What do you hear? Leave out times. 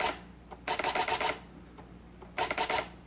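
Sony A77 II camera's shutter firing in high-speed continuous drive.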